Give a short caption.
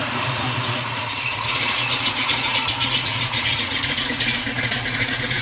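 Engine running steadily and loud.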